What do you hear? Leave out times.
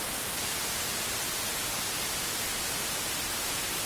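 Steady hiss of a recording microphone's noise floor, even throughout and strongest in the high range, with no other sound on top.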